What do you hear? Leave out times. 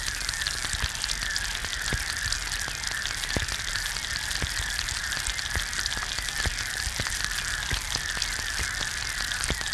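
An egg frying in a pan: a steady sizzle made of many tiny crackles and pops from the bubbling white, over a constant hiss.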